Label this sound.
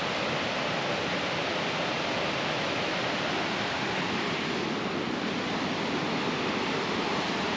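waterfall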